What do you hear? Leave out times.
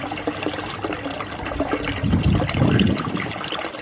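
Running water trickling and splashing steadily into a backyard pool pond.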